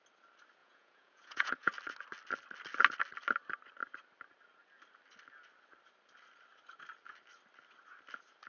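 Underwater clicking and crackling picked up through a scuba diver's camera housing: a dense burst of sharp clicks and knocks lasting about two seconds, starting about a second in, then scattered faint ticks.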